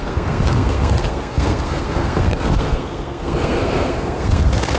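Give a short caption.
Steady low hum of a portable generator powering an induction furnace, with a few faint scattered knocks and footsteps on gravel.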